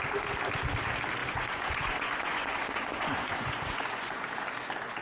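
Audience applauding, many hands clapping, thinning out after about four seconds.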